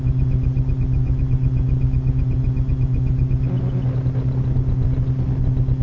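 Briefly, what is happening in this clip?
Steady low hum under the recording.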